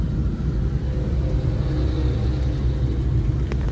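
Steady low rumble of engine and road noise inside a moving van's cabin, with one sharp click near the end.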